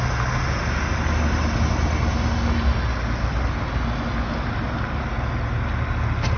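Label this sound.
car engine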